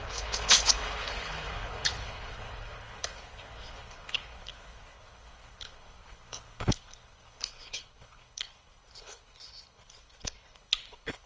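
Mouth sounds of a man eating fish with his fingers: wet lip smacks and chewing clicks, a cluster of sharp ones about half a second in, then sparser smacks.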